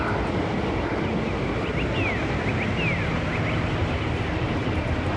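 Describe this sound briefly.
Steady rushing of a waterfall.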